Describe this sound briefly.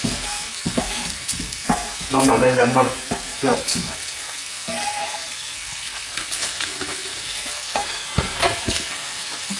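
Steak sizzling steadily in a hot frying pan, with irregular knocks of a knife cutting meat on a wooden cutting board.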